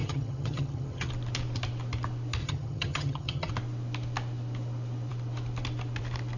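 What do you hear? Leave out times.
Computer keyboard being typed on at an uneven, unhurried pace: separate keystroke clicks with short pauses between them, over a steady low hum.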